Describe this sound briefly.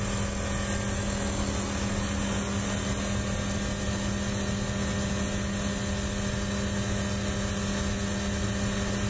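An engine running steadily at a constant speed, giving a low, even drone with no revving or change in pitch.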